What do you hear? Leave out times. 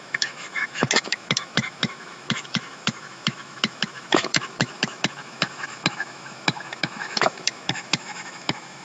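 A stylus tapping on a pen tablet during handwriting: a quick, irregular run of sharp taps as each stroke touches down and lifts.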